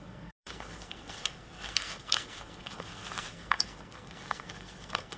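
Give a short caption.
Gateron Yellow mechanical key switches with number-pad keycaps in a walnut case, pressed in quick, uneven runs of key clacks.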